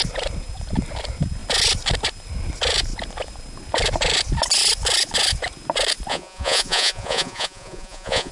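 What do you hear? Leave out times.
Norway lemming giving short, shrill squeaks in quick clusters, with brief pauses between the clusters: the species' defensive threat call at an intruder.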